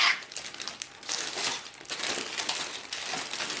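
Plastic bag crinkling as the model kit sprues packed in it are handled, loudest in a brief burst just after the start, then an irregular rustle.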